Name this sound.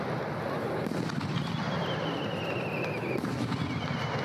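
fireworks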